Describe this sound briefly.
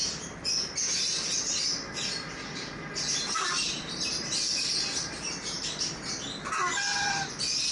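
Small birds chirping continuously in the background.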